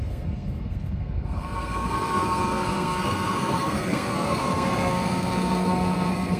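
John Deere self-propelled forage harvester running as it comes towards the listener. A low rumble at first, then its steady engine drone and whine come in about one and a half seconds in and grow louder.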